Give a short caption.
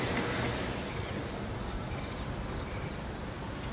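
Steady low rumbling vehicle noise.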